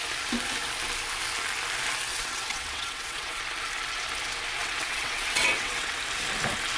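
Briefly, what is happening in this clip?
Cubes of skirt steak browning in hot oil in a frying pan, a steady sizzle. A few short clicks and scrapes come from the spatula and slotted spoon against the pan as the meat is turned and lifted out.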